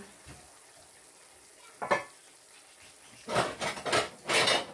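Beef and vegetables frying quietly in a stainless steel pan, with a single clink of kitchenware about two seconds in and louder clattering of dishes near the end.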